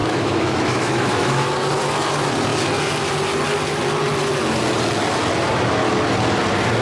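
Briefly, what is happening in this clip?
Several winged crate sprint car engines running together at racing speed, their pitch rising and falling as the cars go through the turns and down the straights.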